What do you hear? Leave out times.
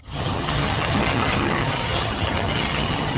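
Empty metal shopping cart rattling and clattering as it is pushed over asphalt and pavement, its wheels rolling steadily.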